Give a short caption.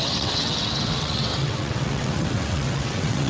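Dense road traffic heard close by from a bicycle lane: the steady run of car and motorcycle engines and tyres.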